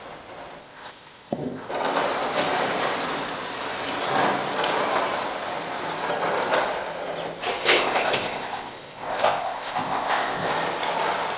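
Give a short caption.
Hand trowel scraping and smoothing wet gypsum plaster on a window-reveal corner, in long rasping strokes.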